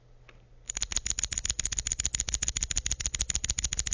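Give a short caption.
Fast typing on an FL·ESPORTS CMK75 gasket-mounted mechanical keyboard with FL.CMMK Glacier Pink switches, a polycarbonate plate and PBT keycaps.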